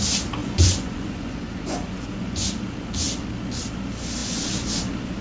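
Graphite pencil sketching on drawing paper: a run of short, scratchy strokes, roughly one every half second to second, with one longer stroke about four seconds in.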